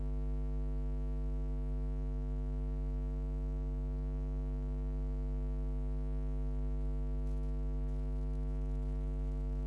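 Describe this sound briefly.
Steady electrical mains hum, a low buzz with many overtones that never changes in level.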